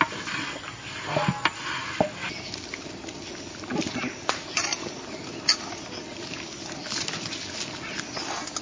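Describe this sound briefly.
Biryani rice boiling in an aluminium pot over an outdoor fire, with scattered small clicks and taps, over a steady high-pitched insect drone.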